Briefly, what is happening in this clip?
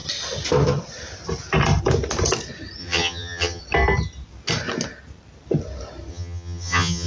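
Irregular clicks and knocks of a steel motorcycle swinging arm, a BSA Bantam D7's, being handled and turned around, with a few brief metallic rings.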